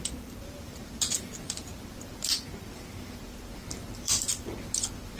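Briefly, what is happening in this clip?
Light, scattered metallic clicks and taps of a small metal tool and fingers working on a brass-and-steel euro-profile lock cylinder (a DOM RS8) as it is taken apart.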